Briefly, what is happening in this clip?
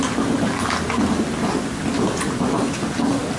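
Six-week-old Bichon Frise puppies suckling at their mother.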